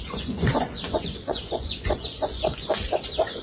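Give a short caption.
Farmyard background of chickens clucking and birds calling.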